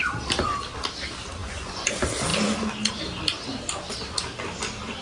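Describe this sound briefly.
Close-up eating sounds of people eating rice with their hands from metal plates: chewing and mouth smacks with many small irregular clicks.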